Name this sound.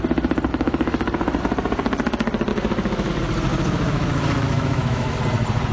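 helicopter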